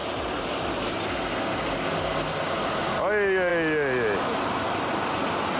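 Car rear wheel and tire, driven through the drivetrain on a raised axle, spinning down from very high speed with a steady rushing noise over the engine. A short falling whine comes a little past halfway.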